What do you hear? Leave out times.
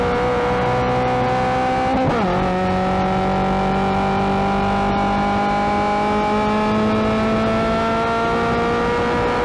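Subaru BRZ race car's 2.0-litre flat-four engine heard from inside the cabin at racing speed. The engine note climbs steadily under throttle and drops sharply at each gear change or lift, several times over.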